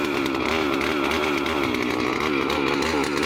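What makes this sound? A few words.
chainsaw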